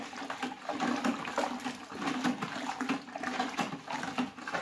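A hand sloshing and stirring sorrel (hibiscus) drink in a plastic bucket, with irregular splashes several times a second, mixing sugar into it.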